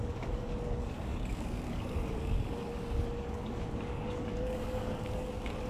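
A bicycle rolling over wet paving: tyre hiss and low rumble with a steady hum, and wind on the microphone. One brief knock about two and a half seconds in.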